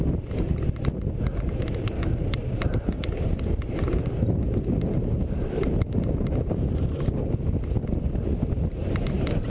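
Mountain bike ridden fast downhill: wind buffeting the microphone and tyres rumbling, with frequent rattling clicks from the bike as it rolls over wooden boardwalk slats and onto dirt.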